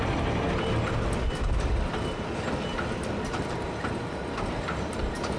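Factory machinery: scattered light clicks and ticks, irregular and a few a second, over a low hum that dies away about one and a half seconds in.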